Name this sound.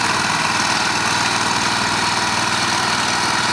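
engine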